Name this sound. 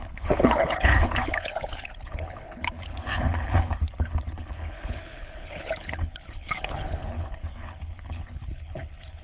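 water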